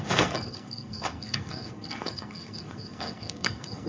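Crickets chirping steadily, a high pulsing chirp repeated several times a second, as night ambience. A couple of soft knocks or rustles near the start.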